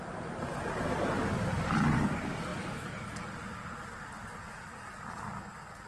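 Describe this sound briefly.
A motor vehicle passing on the road.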